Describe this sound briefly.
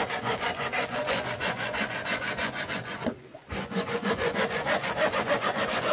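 Hand saw cutting through wood in fast, even strokes, in several bouts separated by short pauses.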